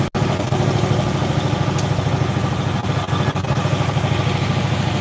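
A small engine idling steadily, an even low putter that cuts out for an instant about a third of a second in.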